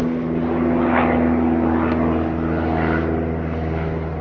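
A propeller aircraft's engine running steadily: an even drone made of several level tones, one of which fades a little past halfway.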